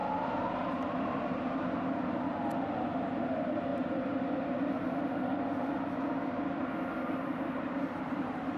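Fire engine sirens wailing on an emergency run. The main tone climbs over about a second, falls slowly over the next few seconds and starts to climb again near the end, over a second steady tone and a steady low rumble.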